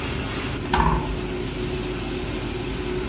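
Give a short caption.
Food frying in a pan on a gas hob, a steady low sizzle.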